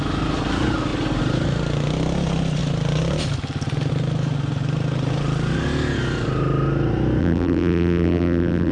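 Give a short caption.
Dirt bike engine running at low revs while being ridden over a rocky trail, with the throttle opened and closed so the pitch rises and falls.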